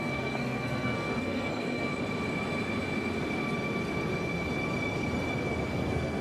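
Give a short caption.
Koleje Mazowieckie electric multiple unit running into an underground station platform.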